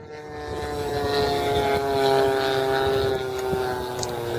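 Radio-controlled model aeroplane flying past, its engine and propeller giving a steady droning tone that grows louder toward the middle and slowly drops in pitch as it goes by.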